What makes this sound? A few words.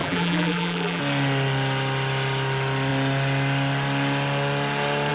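fire pump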